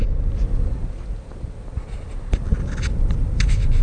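Car driving on a gravel road, heard from inside the cabin: a steady low road rumble with scattered small ticks and clicks.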